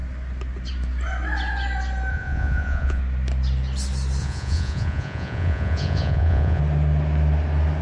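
A rooster crows once, one drawn-out call about a second in. Under it runs a steady low hum that grows louder and then cuts off suddenly near the end.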